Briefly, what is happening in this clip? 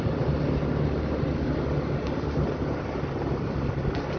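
A vehicle's engine running steadily while driving, with wind noise on the microphone and road noise.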